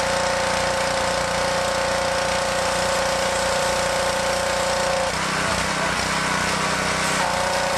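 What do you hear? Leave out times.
Pressure washer running with a steady droning pitch and a hissing water jet, spraying down motorcycle parts. The sound changes several times as the spray shifts.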